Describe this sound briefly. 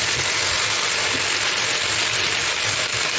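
Chicken pieces sizzling steadily in oil in a non-stick wok, stirred now and then with a silicone spatula. The water the chicken released is cooking off as it fries down toward browning.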